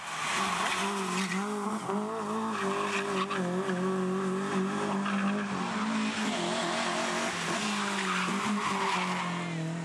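Rally car engine running hard at a high, steady, slightly wavering pitch, over a loud rushing noise with scattered crackles. The sound comes in suddenly at the very start.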